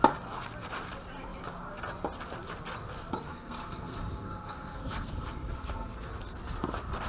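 A tennis ball struck sharply by a racket about a quarter second in, with a few fainter ball hits later. Through the middle a bird repeats a fast series of short high chirps, about five a second, for roughly four seconds.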